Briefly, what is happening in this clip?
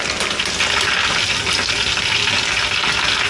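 Chicken pieces deep-frying in hot oil.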